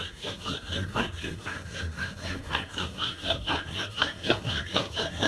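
A marker laid on its side and rubbed quickly back and forth across a planed board, to show where planer snipe has left the surface low. It makes a faint series of short scrapes, about three or four a second, growing louder toward the end.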